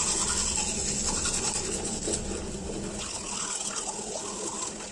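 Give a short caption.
Two people brushing their teeth with manual toothbrushes: soft, rapid scrubbing of bristles against teeth.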